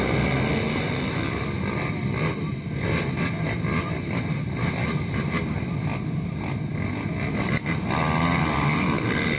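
Many racing quad (ATV) engines idling and revving together at a race start line, with rows of quads launching and pulling away. About seven and a half seconds in there is a sharp crack and one engine's pitch wavers up and down.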